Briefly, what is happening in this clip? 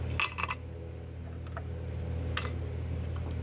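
A few faint clicks and taps as strips of metal staples are set into a small pine drawer, over a low steady room hum.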